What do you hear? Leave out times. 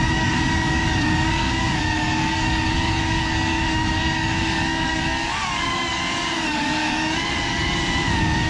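FPV quadcopter's motors and propellers whining at a steady pitch. Late on the pitch wavers and dips briefly.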